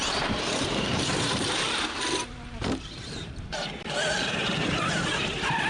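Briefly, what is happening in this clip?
Arrma Kraton 8S brushless electric RC monster truck driving hard over loose dirt and rock, its motor and tyres rising and falling in repeated surges as it speeds up, slows and climbs.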